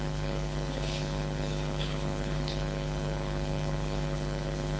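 Steady electrical mains hum through a microphone and sound system, an unchanging buzz with many even overtones.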